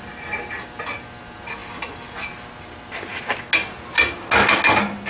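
Light metallic clicks and clinks of hand tools and metal parts being handled against the heater's sheet-metal housing, sparse at first. A cluster of sharper, louder clinks starts about three seconds in.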